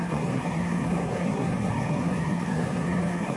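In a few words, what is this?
aircraft engine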